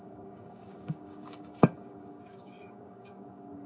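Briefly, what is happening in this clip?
Steel clutch and brake pedal assembly being handled and fitted onto its pivot shaft and bracket: scattered light clicks, taps and scrapes of metal parts.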